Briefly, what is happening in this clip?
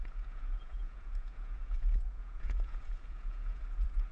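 Wind buffeting an action camera's microphone as a mountain bike descends a rough dirt trail, with the bike clattering and knocking over the ground.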